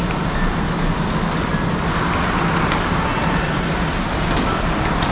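Steady low mechanical rumble with a hum, with a brief high tone about two and a half seconds in.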